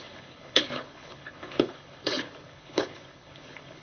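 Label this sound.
stirring spatula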